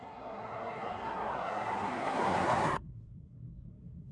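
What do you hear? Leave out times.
Audi Q8 TFSI e plug-in hybrid SUV driving, heard as tyre, wind and road rumble in a string of cut-together shots.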